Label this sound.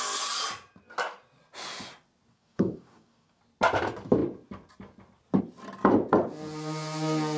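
power tool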